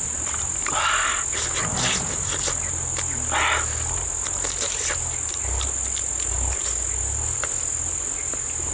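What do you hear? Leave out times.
Steady high-pitched insect drone throughout, over close sounds of a banana being peeled, cut and chewed. A few sharp clicks stand out.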